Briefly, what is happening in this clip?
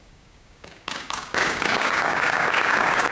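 Theatre audience applauding.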